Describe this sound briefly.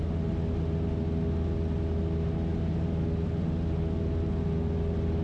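Single-engine light aircraft's piston engine and propeller running at full takeoff power as the aircraft lifts off and climbs away, heard from inside the cockpit. A steady drone that holds the same pitch throughout.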